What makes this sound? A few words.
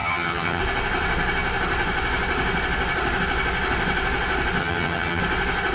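diesel engine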